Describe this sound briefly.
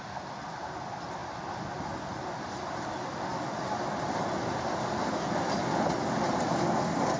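Freight train hauled by a ZSSK Cargo class 131 twin-unit 3 kV DC electric locomotive passing close by.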